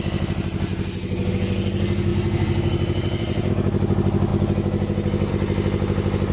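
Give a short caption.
A steady engine drone mixed with an electric flexible-shaft grinder running, grinding inside an excavator's steel pin bore.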